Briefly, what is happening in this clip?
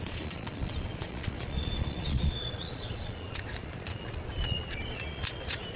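Birds singing over a low outdoor rumble.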